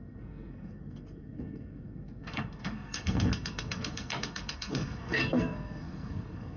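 Gas stove's spark igniter clicking rapidly, about nine clicks a second for nearly two seconds, until the burner lights. Then two loud knocks from the iron wok being moved on the burner grate, followed by the steady hiss of the gas flame.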